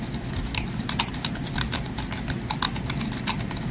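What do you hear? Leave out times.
Tip of a small 0.8 pentalobe screwdriver scraping an oxidized aluminum grounding pad inside a phone's back case: a faint run of irregular little scratches and ticks. The scraping is taking the oxidation off the pad to give the GPS antenna's contact pins a fresh surface.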